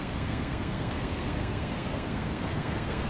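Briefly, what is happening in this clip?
Rushing whitewater of a river, a loud steady roar of water.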